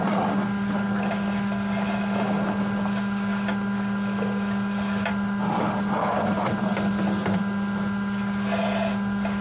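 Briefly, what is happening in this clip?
Sewer inspection camera equipment giving off a steady hum while the camera's push cable is pulled back through the pipe, with irregular scraping and rustling and a few sharp clicks as the cable and camera head move.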